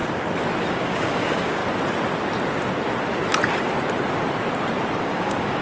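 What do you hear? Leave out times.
Fast river current rushing steadily, an unbroken wash of water noise.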